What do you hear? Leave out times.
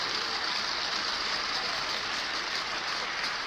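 Gauge 1 model freight train running along its metal track: the steady rushing hiss of its wheels rolling on the rails, with faint irregular clicks.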